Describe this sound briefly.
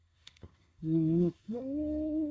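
A few faint sharp clicks.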